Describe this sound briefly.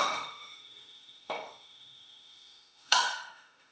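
Steel pots and kitchen utensils clanking and knocking on and off, several strikes ringing briefly.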